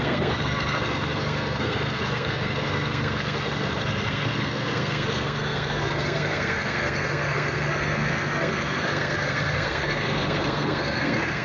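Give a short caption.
An engine idling steadily in the background, with a few scattered knocks and scrapes from handling a truck tyre and its inner tube.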